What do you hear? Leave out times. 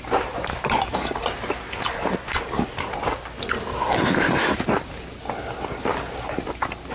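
Close-up eating sounds: a person slurping spoonfuls of red bean porridge with rice balls and chewing with wet mouth clicks and some crunching.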